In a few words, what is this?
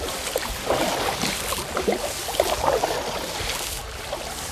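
water splashing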